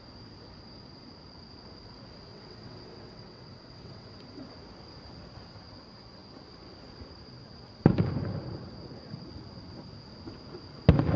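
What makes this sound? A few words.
fireworks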